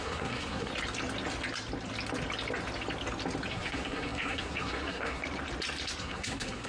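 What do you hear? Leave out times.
An egg frying in hot oil in a small nonstick frying pan: a steady sizzle with frequent crackling pops from the spitting oil.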